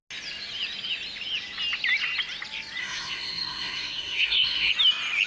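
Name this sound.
puppy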